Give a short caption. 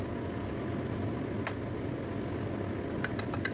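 A steady low mechanical hum.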